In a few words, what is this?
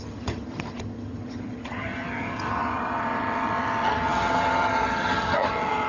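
hair clipper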